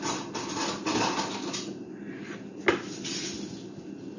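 Kitchen knife cutting through a sheet of dough, the metal blade scraping and tapping on the tiled countertop, with one sharp clink about two and a half seconds in.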